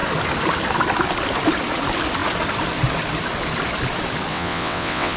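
Small, shallow forest stream running steadily over rocks, with a faint high-pitched hum above it.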